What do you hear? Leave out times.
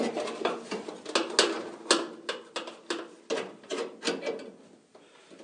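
Light metal clicks and clinks from a thermocouple holder being handled and fitted against a gas furnace's sheet-metal burner assembly.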